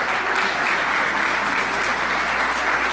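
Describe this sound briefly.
Audience applauding steadily.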